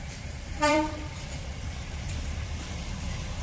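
A locomotive sounds one short toot about half a second in: a single note about half a second long, over a steady low rumble.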